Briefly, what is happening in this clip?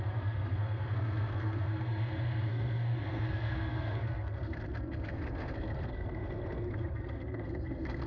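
Onboard sound of a 360 winged sprint car's V8 engine.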